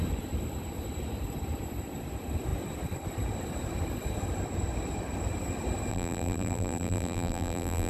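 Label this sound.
passenger train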